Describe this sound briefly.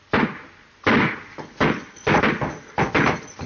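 Gunfight.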